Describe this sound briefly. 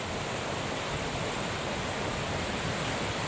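Steady rush of wind and breaking sea waves, even and unchanging, with wind blowing across the microphone.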